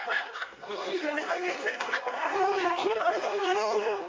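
A group of men laughing and talking over one another, loud and excited.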